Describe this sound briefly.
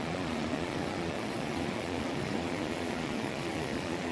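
Shallow mountain stream rushing over rocks and stones, a steady even rush of water.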